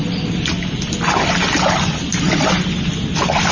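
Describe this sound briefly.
Shallow muddy water splashing and sloshing as hands grope and feet wade through a small running ditch, over a steady trickle of flowing water.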